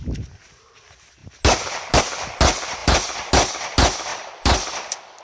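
Seven pistol shots fired in quick succession, about two a second, each followed by a short echo.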